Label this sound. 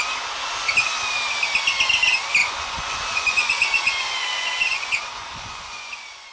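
electric drill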